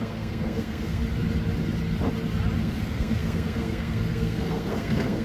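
Fishing boat's diesel engine running steadily under way, an even, constant drone.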